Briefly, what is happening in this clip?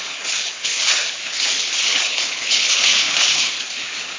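Small plastic wheels of a toy doll stroller rolling across a ceramic tile floor.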